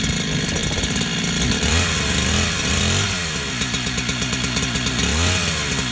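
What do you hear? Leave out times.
Husqvarna 375K chainsaw converted to a 372XP with a 52 mm big-bore kit, its two-stroke engine idling.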